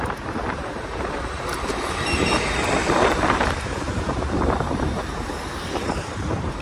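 Wind buffeting the microphone over the road rumble of an electric scooter riding along a city street, with traffic around. A brief high double tone sounds about two seconds in.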